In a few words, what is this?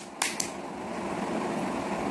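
handling noise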